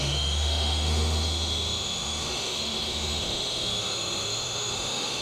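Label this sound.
polisher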